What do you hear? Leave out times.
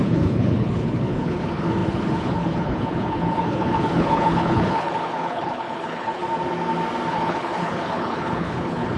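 Taiwan Railway EMU700 electric multiple unit slowing along the platform to a stop: steady rolling rumble of the cars with a steady electric whine.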